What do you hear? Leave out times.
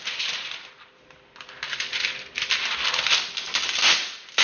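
Protective plastic film being peeled off a 3D printer's build plate, crinkling and crackling in a run of sharp crackles.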